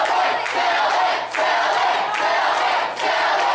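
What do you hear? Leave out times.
A large audience of young people shouting together in a rhythmic chant.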